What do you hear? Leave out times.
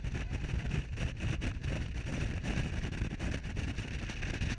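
Speedboat running fast across open sea: a steady loud rush of engine, hull spray and wind, with a heavy low rumble from wind buffeting the microphone.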